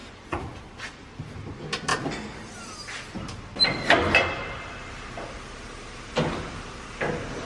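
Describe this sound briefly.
Metal access panels and the swing-out ladder on a John Deere 9650 STS combine being opened and moved by hand.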